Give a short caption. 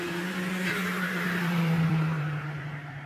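A car engine running at high, steady revs with tyre noise.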